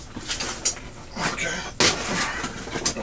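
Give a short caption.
A cardboard box being handled and opened, its flaps scraping and rustling.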